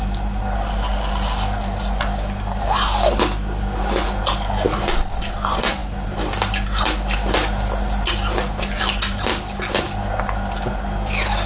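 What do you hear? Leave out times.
Teeth biting into and chewing a slab of frozen ice: repeated sharp cracks and crunches.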